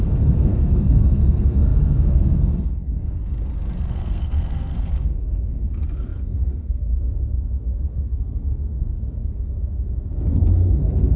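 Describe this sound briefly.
Low, steady cabin rumble of a Scania Astromega double-decker bus on the move, heard from the front of the upper deck.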